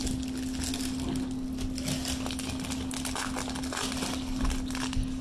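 Foil wrapper of a Bowman Platinum baseball card pack crinkling and tearing as it is pulled open by hand, in irregular crackles. A faint steady hum runs underneath.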